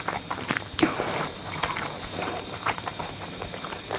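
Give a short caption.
Close-up chewing of pani puri with the mouth full, with irregular sharp crunches of the puri shells.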